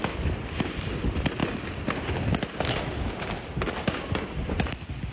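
Fireworks going off all around: a dense, unbroken run of bangs and crackles over a constant low rumble.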